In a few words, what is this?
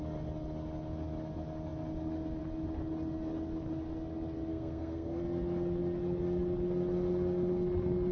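outboard motor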